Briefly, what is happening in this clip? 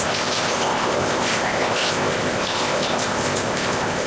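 Milk splashing as it is poured from plastic pouches into a plastic tub, with pouch plastic crinkling, over a steady rushing background noise and a low hum.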